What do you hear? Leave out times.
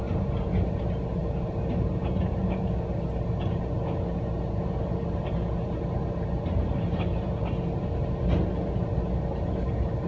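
Freight train of lumber-loaded centerbeam flatcars rolling past at a grade crossing, heard from inside a car: a steady, even rumble with scattered faint clicks and squeaks.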